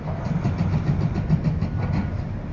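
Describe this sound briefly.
Diesel engines of demolition excavators running steadily.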